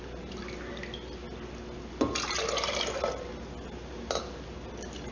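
Water poured from a red plastic cup into an open aluminium pressure cooker of half-cooked dal: a splashing pour lasting about a second, followed a second later by one short sharp sound.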